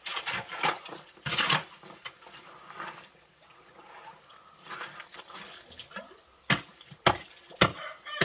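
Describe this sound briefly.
A handsaw cutting through a wooden beam with fast, steady back-and-forth strokes.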